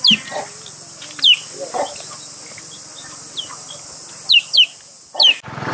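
A bird calling with about six short, loud whistles, each sliding downward, over a steady high-pitched insect drone. Near the end the drone cuts off suddenly and a steady rushing noise takes over.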